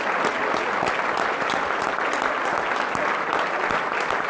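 Audience applauding steadily, with individual hand claps standing out sharply.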